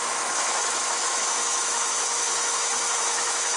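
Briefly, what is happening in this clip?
Tabletop belt sander running steadily while the leading edge of a 5-ply plywood rocket fin is pressed against the moving belt to sand in a bevel. The sound changes abruptly a few times.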